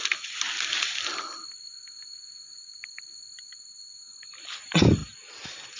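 Leaves, grass and twigs rustling and crackling as someone pushes through undergrowth for about two seconds, then a quieter stretch with a few faint high ticks. About four and a half seconds in comes a single loud, deep thump, and a steady high tone sits underneath throughout.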